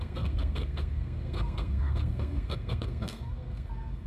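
Small round file scraping inside the plastic hub bore of a fan blade, a rapid, uneven series of short strokes, enlarging the bore so that a new shaft will fit.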